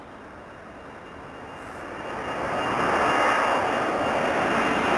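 Boeing 747-400's four jet engines at climb power as the airliner passes overhead just after takeoff: a rushing jet noise that swells sharply about two seconds in and then holds loud, with a steady high whine over it.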